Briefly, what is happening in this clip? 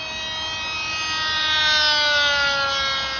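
Brushless electric RC plane's motor and propeller whining as it flies past.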